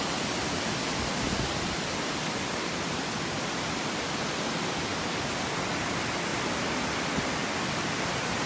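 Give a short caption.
Tall waterfall plunging down a cliff onto rocks: a steady, even rush of falling water.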